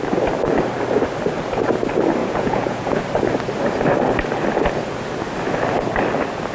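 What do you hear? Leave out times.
Rifle fire: many quick, irregular shots in rapid bursts, fairly faint, from soldiers' rifles firing live rounds.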